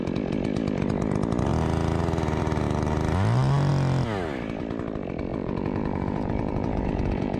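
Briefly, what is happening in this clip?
Muffler-modded Stihl top-handle two-stroke chainsaw cutting a notch into a birch limb.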